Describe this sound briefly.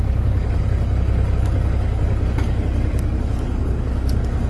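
Semi-truck's diesel engine idling, a steady low rumble heard inside the cab.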